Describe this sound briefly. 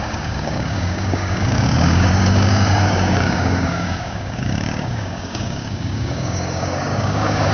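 Several ATV (quad bike) engines running and revving, the pitch rising and falling.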